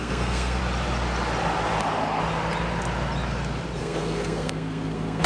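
A 2002 Camaro SS convertible's LS1 V8 running steadily on the move with the top down, under wind and road noise, until the sound cuts off abruptly near the end.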